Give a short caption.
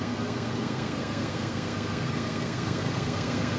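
CSX GE ES44AC diesel-electric locomotives leading a mixed freight train approach, their engine rumble growing steadily louder throughout.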